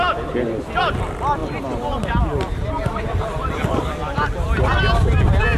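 Scattered voices of players and spectators talking and calling across an open sports pitch. Wind rumbles on the microphone near the end.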